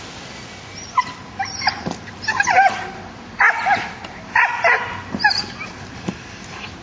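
Malinois-cross working dog giving a quick string of high-pitched yips and whining barks for about four seconds, starting about a second in, then falling quiet.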